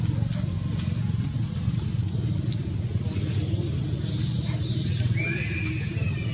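Steady low rumble of a motor vehicle running, with a few high chirps and gliding calls about four to six seconds in.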